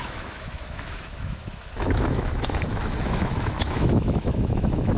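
Wind rushing over the bike-mounted camera's microphone as a mountain bike rolls down a leaf-covered forest trail, with tyre noise and small rattles and clicks from the bike. The noise grows much louder about one and a half seconds in.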